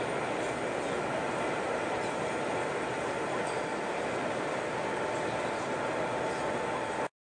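O gauge model diesel locomotives with DCC sound running along the layout: a steady mix of diesel engine sound and wheel noise on the track, with a steady whine. It cuts off abruptly near the end.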